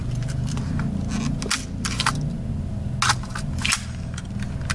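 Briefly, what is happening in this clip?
Sharp metallic clicks and clacks of a semi-automatic pistol being handled and checked, about five of them a little apart.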